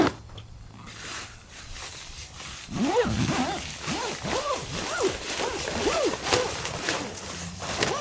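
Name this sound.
zipper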